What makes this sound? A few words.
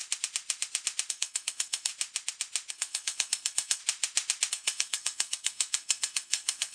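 stun gun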